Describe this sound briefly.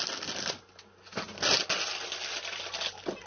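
Aluminium foil crinkling and rustling in irregular bursts as it is handled, ending with a single sharp click.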